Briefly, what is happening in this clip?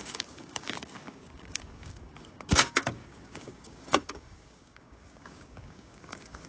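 Bungee cord hooks being unhooked from a metal car roof rack: a handful of separate sharp clinks and knocks of hook against rail.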